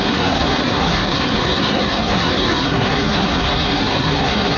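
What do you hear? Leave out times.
Metal lathe running steadily with its chuck spinning, turning down a small brass fitting: an even machine hum.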